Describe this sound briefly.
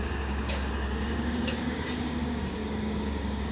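CAT tracked hydraulic excavator's diesel engine running steadily with a low hum, its note dipping and rising a little now and then as it works, overlaid by scattered sharp clicks and knocks.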